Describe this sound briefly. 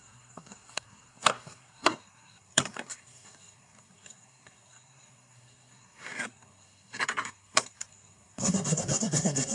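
Wooden pieces handled on a wooden table, with a few sharp wood-on-wood knocks and the faint scratch of a pen marking lines on the wood.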